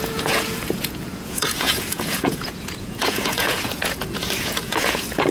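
A hand kneading and tossing shredded raw green mango with salt and crushed dried chilies in a bowl: irregular rustling with a few sharper clicks.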